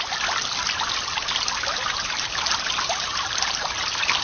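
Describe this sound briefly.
Garden pond fountain: a spray jet falling back onto the pond's surface, a steady splashing of many droplets.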